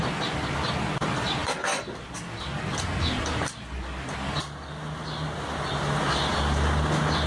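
Metal clinks and sharp knocks of steel tools against a bench vise and the red-hot iron bar clamped in it as the bar is worked, loudest about one and a half seconds in, with a few lighter clinks over the next two seconds.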